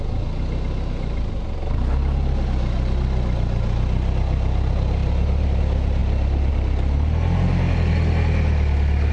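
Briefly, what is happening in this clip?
Toyota Hilux's 3.0-litre turbo diesel engine working at low speed as the truck crawls over rock ledges, its revs rising and falling.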